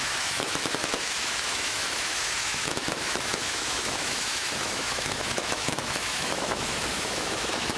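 Fireworks going off in a dense, continuous run of crackling and popping, with clusters of sharper cracks about half a second in, around two and a half seconds in, and near the end.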